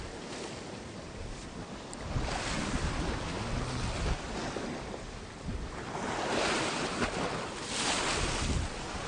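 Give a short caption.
Sea waves washing and breaking against the shore rocks, with gusts of wind buffeting the microphone.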